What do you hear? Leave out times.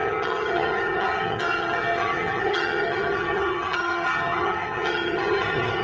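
Church tower bells ringing continuously in a dense, overlapping peal, struck many times over, calling the village to a feast-day service.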